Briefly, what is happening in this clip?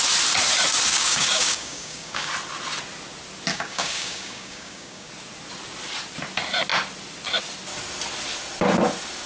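Buttered roti sizzling on a hot flat griddle.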